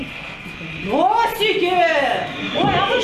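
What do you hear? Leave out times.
Speech.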